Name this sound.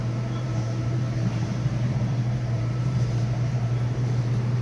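machine hum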